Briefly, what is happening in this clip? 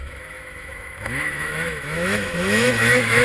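Ski-Doo Freeride 850 Turbo two-stroke snowmobile engine revving in repeated blips.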